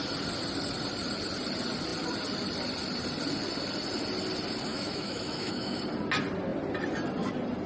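Handheld fiber laser welder running a weld along a sheet-metal corner seam: a steady, even machine noise with a faint high whine. A single sharp click comes about six seconds in.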